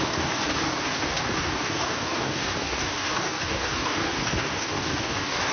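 Hailstorm: hail and heavy rain pelting down in a dense, steady hiss, with scattered sharp ticks of hailstones striking.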